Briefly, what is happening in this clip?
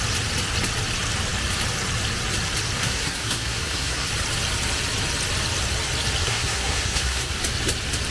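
Chicken deep-frying in a stainless commercial fryer: the oil sizzles and bubbles steadily, over a constant low rumble.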